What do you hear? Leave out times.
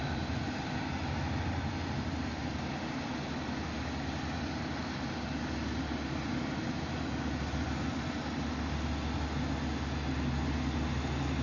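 Diesel engines of a BOMAG asphalt paver and the dump truck feeding it asphalt, running steadily as a low, continuous engine drone that swells at times.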